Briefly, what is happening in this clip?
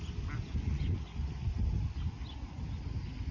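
Ducks quacking in short, scattered calls over a low steady rumble.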